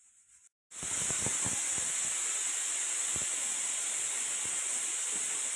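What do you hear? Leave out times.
Stovetop pressure cooker's weight valve whistling.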